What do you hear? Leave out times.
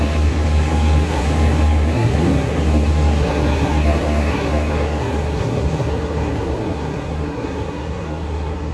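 Diesel train running, a loud low engine drone with rail noise that holds steady.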